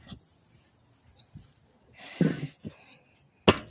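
The metal lid of a kettle grill set down onto the bowl, with one sharp clank near the end. A shorter, softer noise comes a little past halfway.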